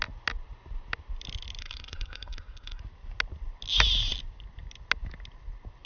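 Fly rod and line being handled and cast: irregular sharp clicks and rubbing of the line in the hand and guides, with a loud short swish about four seconds in as the rod is swung, over a low wind rumble on the microphone.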